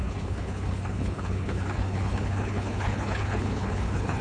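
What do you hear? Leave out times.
Bulldozer's diesel engine running steadily with a low drone and a continuous rough clatter.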